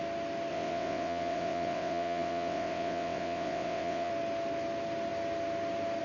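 A steady humming tone with an even hiss beneath it, unchanging throughout: background room tone.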